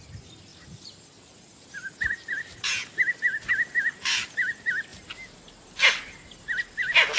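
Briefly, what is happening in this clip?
Vervet monkey alarm calls.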